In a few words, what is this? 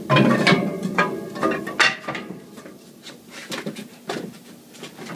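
ladder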